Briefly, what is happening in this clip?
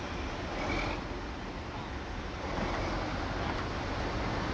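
Passenger coaches rolling slowly past with a steady rumble of wheels on rail.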